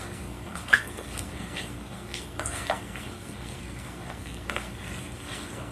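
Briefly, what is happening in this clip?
Hands mixing and squeezing wet shredded bamboo shoots in a plastic basin: faint wet rustling and squishing with scattered small crackles and clicks.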